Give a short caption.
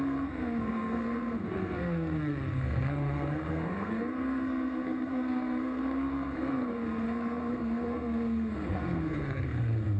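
Four-cylinder engine of a VW Golf Mk1 16V race car heard from inside the cabin, revving hard and dropping again and again as the car accelerates, shifts and lifts through a slalom course.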